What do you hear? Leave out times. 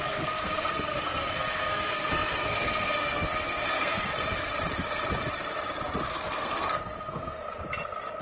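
Belt-driven wood lathe running with a steady hum while a turning gouge cuts the spinning wooden piece, giving a scraping hiss with occasional low knocks.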